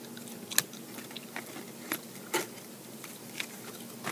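Baseball cards being flipped through by hand: a handful of light, sharp clicks and snaps as the cards knock and slide against each other, over a faint steady hum.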